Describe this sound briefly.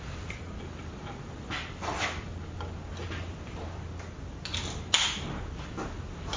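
Allen key turning the button-head screws that hold an Arlen Ness Big Sucker air cleaner filter to its backing plate.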